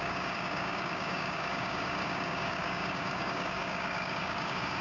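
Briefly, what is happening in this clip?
A Mercedes MBE 900 diesel engine in a 2007 rear-engine school bus idling steadily just after a cold start in deep frost, running smooth. It is heard close up at the open rear engine compartment.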